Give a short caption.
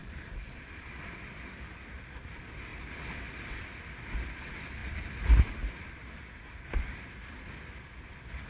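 Wind and water rushing past a windsurfing board and rig sailing fast through choppy sea, heard close-up with wind noise on the microphone.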